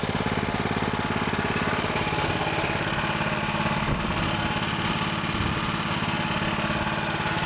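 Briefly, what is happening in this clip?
PowerFist 196cc single-cylinder four-stroke engine (a Honda clone) idling steadily on a go-kart frame.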